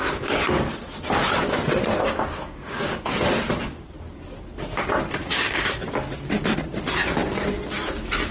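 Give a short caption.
Cardboard packaging being opened and handled: flaps and inserts rubbing and sliding, with many irregular clicks and taps from the plastic case of an Eachine LCD5800D FPV monitor.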